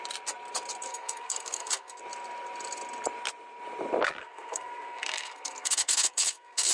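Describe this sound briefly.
Metal hand tools clinking, scraping and knocking against a Geo Tracker's front hub and suspension parts, in irregular sharp clicks with a few louder metallic hits.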